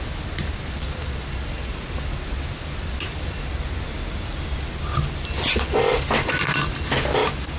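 Small leather pieces and a plastic template being handled and traced over on a cutting mat: a few faint ticks, then a cluster of light clicks and rustles about five to seven seconds in.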